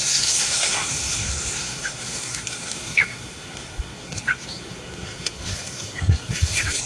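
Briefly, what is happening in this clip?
A small bird chirping in short, high calls, scattered and repeated.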